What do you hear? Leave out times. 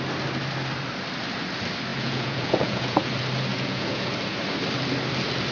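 Model trains running on a large layout.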